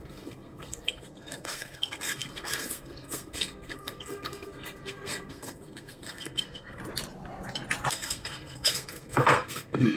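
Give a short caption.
Eating utensils lightly clinking and scraping against bowls and plates during a meal, with some chewing.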